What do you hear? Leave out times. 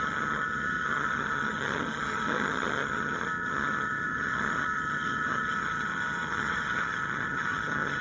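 Fire hose nozzle spraying a stream of water onto a burned-out vehicle.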